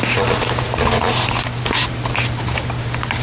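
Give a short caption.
Plastic plugs and a plug adapter clicking and rattling against a wall outlet as they are handled, pulled and pushed in.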